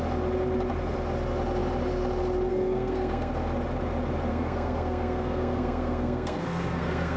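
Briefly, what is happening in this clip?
Bobcat E55 mini excavator's diesel engine running steadily with a hydraulic whine as the machine works its quick coupler onto the brush cutter.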